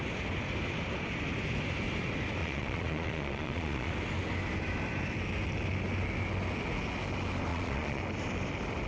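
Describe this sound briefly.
Steady wind rush on the microphone mixed with road and engine noise from a vehicle travelling at speed on a highway.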